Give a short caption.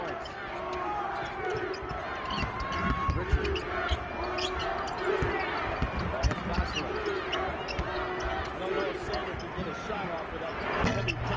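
Live college basketball in an arena: a ball bouncing on the hardwood court under a constant murmur of crowd voices.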